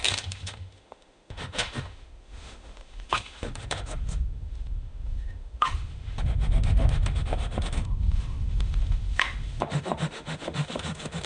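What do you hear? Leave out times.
Small handsaw cutting through a dry, dead branch in long spells of quick back-and-forth strokes. Before the sawing starts there is a run of short, sharp snaps and knocks of dry wood.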